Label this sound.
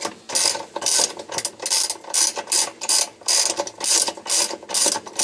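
ratchet wrench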